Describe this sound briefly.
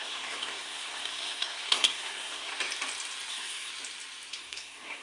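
Onion kachori deep-frying in hot oil in a steel kadai: a steady sizzle.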